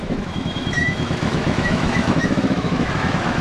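Kawasaki Z650's parallel-twin engine running at low revs as the bike creeps through slow traffic, with a steady, evenly pulsing exhaust note.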